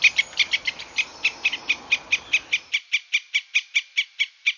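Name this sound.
squirrel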